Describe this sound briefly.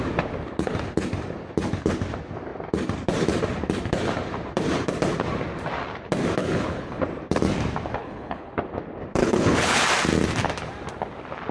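Riakeo Peking Opera 1 compound fireworks battery firing a rapid, continuous barrage of launches and aerial bursts, with the bangs closely packed throughout.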